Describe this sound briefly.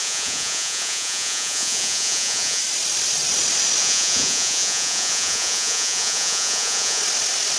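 Corded electric drill running steadily, its hole-saw bit grinding through a ceramic tile.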